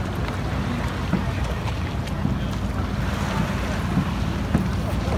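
Outdoor ambience: wind rumbling steadily on a phone microphone, with faint voices of people in the distance.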